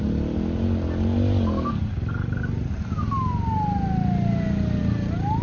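Small motorcycle engines revving and labouring as the bikes climb a rough, steep dirt slope. A long falling whistle-like tone is heard about halfway through, and a short rising one near the end.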